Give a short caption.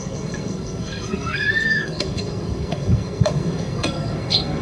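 Light clicks and taps as chopped vegetables are tipped off a plate and pushed by hand into a metal pot of rice and water.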